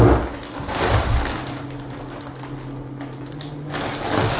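Clear plastic bag crinkling as the bagged jersey inside is handled, in a few bursts: the loudest right at the start, another about half a second in, and another near the end.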